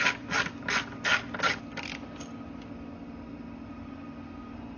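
Hand ratchet clicking in short back-strokes, about three a second, as a T25 Torx screw is backed out; the clicking stops about two seconds in. A steady low hum runs underneath.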